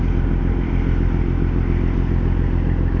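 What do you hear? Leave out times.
A ferry ship's diesel engine running steadily, a low drone that holds one pitch throughout.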